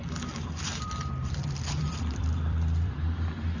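A steady low engine drone from a machine or vehicle running somewhere on the lot, with light crunching of footsteps on gravel.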